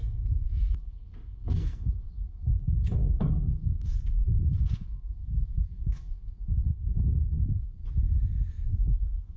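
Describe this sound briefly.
Clanks, knocks and clinks of steel tools working on a mini excavator's hydraulic ram and boom pivot pin.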